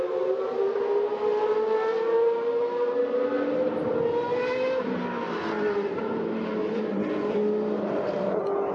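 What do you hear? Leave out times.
Boss GP open-wheel race car engines running at high revs on track, the note climbing steadily as the cars accelerate.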